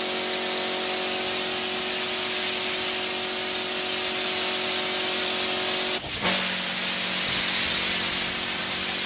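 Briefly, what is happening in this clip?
Electric pressure washer running steadily, its motor and pump humming under the hiss of a foam lance spraying soap foam onto a car.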